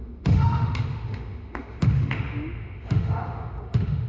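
Basketball striking hard on a hardwood gym floor, four loud thuds at uneven spacing, each ringing out in the echo of the large hall.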